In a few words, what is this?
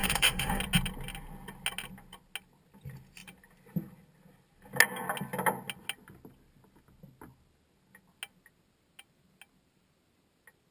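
aircraft engine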